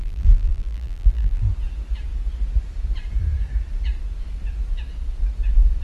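Birds chirping in short repeated calls over a steady low rumble.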